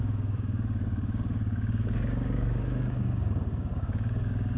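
Suzuki KingQuad 750 ATV's single-cylinder engine running steadily at low speed as the quad is turned around.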